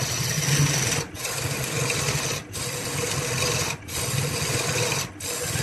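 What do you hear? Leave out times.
Wood lathe running with a steady low hum while a tool scrapes the spinning wood.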